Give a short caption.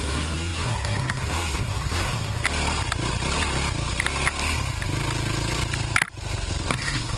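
Yamaha dirt bike engine running hard along a rough trail, revving up and down with the throttle and briefly dropping off a few times, with clattering and scraping from the bike over rocks and brush.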